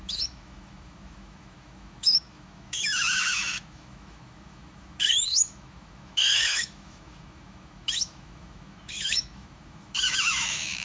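Black felt-tip marker squeaking and scratching on card as outline strokes are drawn: about nine separate strokes, some short squeaks and some lasting most of a second, over a faint low steady hum.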